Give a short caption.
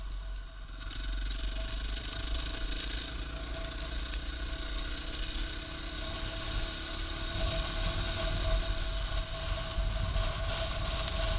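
KTM EXC-F 450's single-cylinder four-stroke engine running under way on a rough trail, its note rising and falling a little with the throttle.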